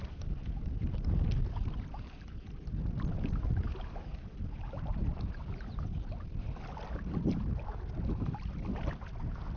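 Lake water sloshing and lapping close to the microphone, with small splashes and wind buffeting the microphone in uneven gusts.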